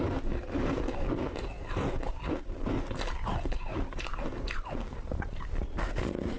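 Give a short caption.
Frozen foam ice being bitten and chewed right at a clip-on microphone.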